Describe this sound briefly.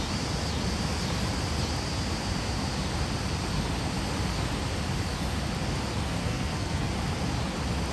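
River waterfall: a steady, unbroken rush of falling water.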